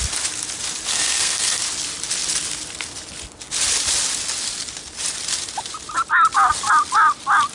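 Dry forest leaf litter rustling as a fox kit moves about on it. About six seconds in, a quick run of five short calls comes at roughly three a second, louder than the rustling.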